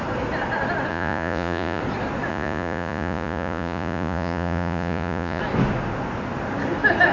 Intense shooting heard from the terrace of the Philosophy cafeteria. Bursts of gunfire from the nearby military station "El Goloso" are heard in the background while students talk outside the cafeteria and an occasional car passes by the inner streets of campus.
Sony recorder ICD-PX333
Madrid, Spain, 11 December 2018